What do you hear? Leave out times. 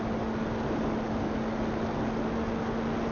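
Onboard sound of a Multiplex FunCub RC model plane in flight: its electric motor and propeller hum steadily, with heavy wind noise on the small onboard camera's microphone.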